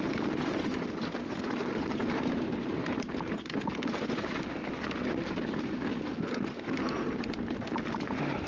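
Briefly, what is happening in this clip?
Mountain bike rolling fast over a leaf-covered dirt singletrack: a steady rumble and crunch from the tyres on dirt and dry leaves, with frequent rattles and knocks as the bike rides over roots and rocks.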